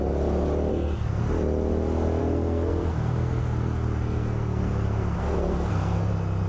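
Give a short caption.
Royal Enfield Continental GT 650 parallel-twin motorcycles with loud exhausts riding, the engine note rising and dropping again and again as they accelerate and shift.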